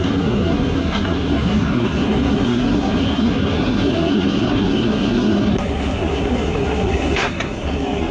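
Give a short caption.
JCB backhoe loader's diesel engine running steadily under load while the backhoe digs, with scattered sharp knocks and scrapes of the steel bucket against soil and stones.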